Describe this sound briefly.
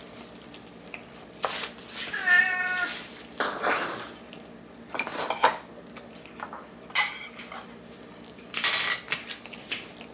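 Cat eating kibble from a ceramic bowl: scattered crunches and light clicks against the bowl, with two stretches of rustling hiss.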